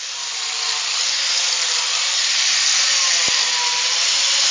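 Angle grinder fitted with a Holy Galahad grinding attachment running and grinding into a wooden seat blank: a steady loud hiss over a motor whine that wavers slightly in pitch, growing a little louder about a second in.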